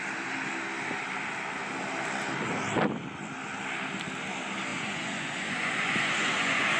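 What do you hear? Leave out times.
Lockheed C-130 Hercules four-engine turboprop taxiing, a steady propeller and turbine drone with several held tones.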